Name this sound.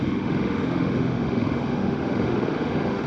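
helicopter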